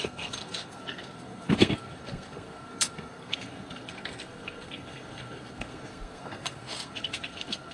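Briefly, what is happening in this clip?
Small clicks, taps and clinks of a ceiling light fixture's glass dome shade and bulb being handled, unscrewed and screwed back.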